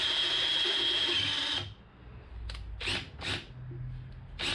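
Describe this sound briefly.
Makita cordless drill boring holes through aluminium bar. It runs in several long, steady stretches of high whine, with short bursts of the trigger in between.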